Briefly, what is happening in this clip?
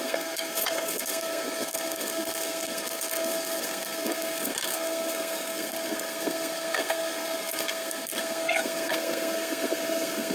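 A steady hum with scattered sharp knocks and taps of a wooden block, a paper template and a marker being handled on a workbench.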